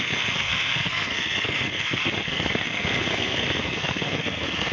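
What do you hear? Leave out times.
Self-propelled corn harvester running as it picks a standing maize crop: steady, loud engine and machinery noise with a wavering whine on top.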